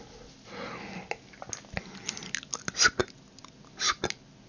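Whispered ASMR 'sk sk' mouth sounds made right at a binaural microphone's ear: short hissing 'sk' bursts among wet tongue clicks and lip smacks. A soft breathy whisper about a second in, then a run of crisp clicks, with the loudest hissing bursts about three and four seconds in.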